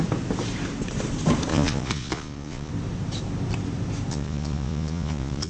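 Handling noise: scattered clicks and knocks as a cardboard box is shifted and hands work the spark plug wires on an engine, over a steady low hum.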